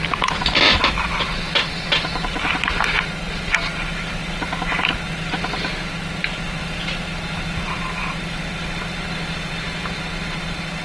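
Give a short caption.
Miniature single-cylinder solenoid engine clicking and ticking irregularly over a steady low hum.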